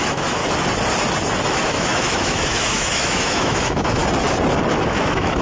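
Strong storm wind buffeting the microphone, a steady rushing noise of the gale through thrashing trees.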